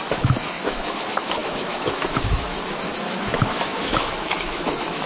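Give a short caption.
A steady, high-pitched insect chorus, with boots crunching and scraping over loose slate rock in irregular footsteps.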